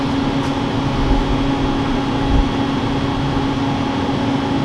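A steady machine hum with a constant low tone.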